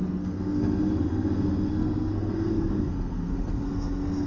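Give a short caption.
Fire apparatus engine running under way, heard from inside the cab with road noise.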